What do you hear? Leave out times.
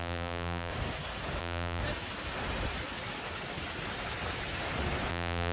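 Several farm tractors' diesel engines idling close by, a steady low rumble with a bit of noise, over the general hubbub of people.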